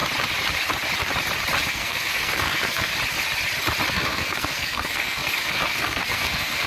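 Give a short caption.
Mumbai suburban electric local train running at speed, heard from on board: a steady, continuous rumble and rattle of the moving train.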